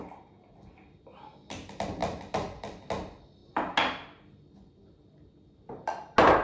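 A spoon scraping and tapping inside a small plastic food processor cup while minced garlic is scooped out. There is a run of quick taps about one and a half seconds in and a single louder knock near the end.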